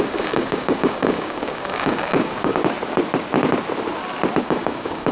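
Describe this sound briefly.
Fireworks display.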